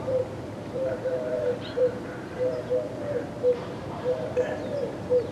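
Birds calling: a steady run of short, low notes, two or three a second, some gliding slightly upward, with a few faint high chirps above them.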